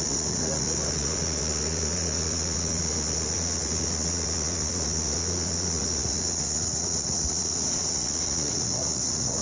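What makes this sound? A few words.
cricket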